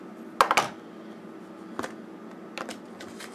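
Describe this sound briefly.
A cardboard mailing box being opened by hand: packing paper rustling and crumpling, scrapes and clicks of handling on a desk, and a plastic coin tube being lifted out.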